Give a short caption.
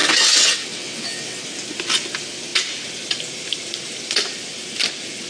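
Knife and handling sounds from butchering a giant bluefin tuna on a plastic cutting board: scattered sharp knocks and clicks of the blade and carcass.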